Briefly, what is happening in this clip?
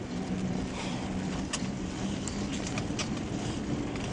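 Mountain bike rolling along a park path, heard from a camera on the bike: a steady rolling rush with a low hum, and scattered clicks and rattles as it goes over bumps.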